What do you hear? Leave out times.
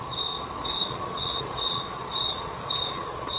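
Steady insect chorus of cricket-like callers.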